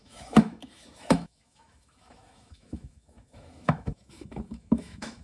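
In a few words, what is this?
rooster, kitchen clatter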